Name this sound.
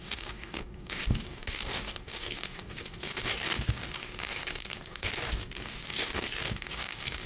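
card pack wrapper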